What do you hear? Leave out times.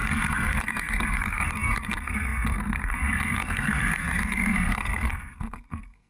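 Remote-controlled toy car's electric motor whining and its drivetrain rattling as it drives over grass and pavement.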